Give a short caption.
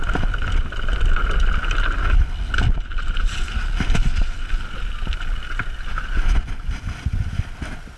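Mountain bike riding down a dirt forest trail: wind on the microphone and tyres rumbling over dirt and roots.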